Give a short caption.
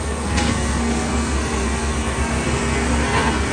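Caterpillar 320D excavator's diesel engine running under load with a loud, steady low rumble and a steady whine while the arm and bucket work.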